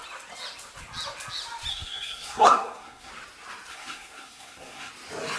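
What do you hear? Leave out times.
Pit bulls barking now and then as a pack.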